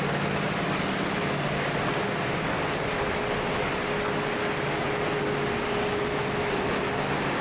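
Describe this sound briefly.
Motor yacht passing close by.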